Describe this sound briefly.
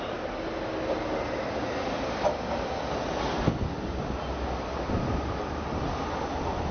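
Metro train arriving and passing close by on an elevated track: a steady rumble of the cars going by, growing slightly louder.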